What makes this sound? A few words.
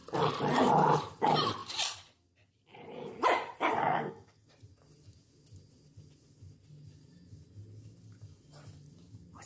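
dog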